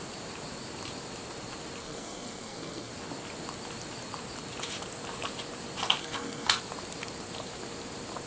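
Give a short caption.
Siamese kittens lapping raw egg from a plate.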